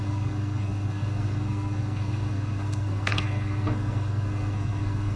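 A steady low hum, with a single sharp click about three seconds in.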